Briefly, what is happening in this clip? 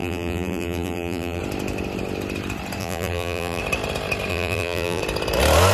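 Echo CS501P chainsaw cutting into the base of a dawn redwood trunk, the engine at full throttle with its pitch dipping and recovering under load.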